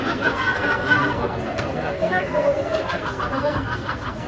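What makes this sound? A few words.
chatter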